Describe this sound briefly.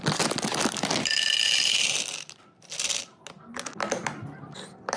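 Plastic and foil snack packaging crinkling while a hand handles a clear plastic storage container.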